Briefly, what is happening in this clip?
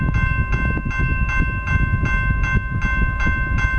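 Distant approaching freight train.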